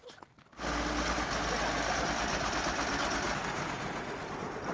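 A heavy vehicle's engine and rush of air as it passes close by, starting suddenly about a second in with a strong low rumble and easing off slightly after the middle.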